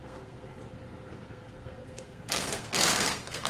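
Paper bag of tortilla chips crinkling and rustling as it is handled, a dense loud crackle that starts suddenly about two seconds in, after quiet room tone.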